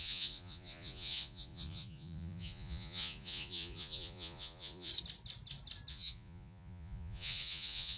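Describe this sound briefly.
Velvet-fronted nuthatches, male and female, calling.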